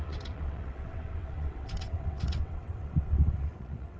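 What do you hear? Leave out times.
Outdoor low rumble of wind on the microphone.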